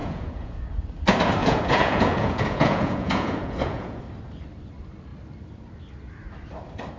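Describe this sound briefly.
Corrugated metal sheet roof clattering and rattling under a rhesus macaque.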